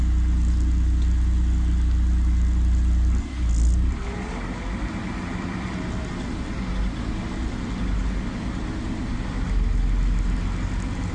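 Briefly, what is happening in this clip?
Solaris Urbino 12 city bus heard from inside the cabin: the diesel engine idles.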